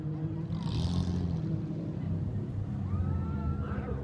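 Several stock car engines running on the oval as the cars circulate, a steady low drone, with a brief hiss about a second in.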